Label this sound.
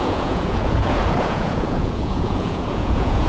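ocean waves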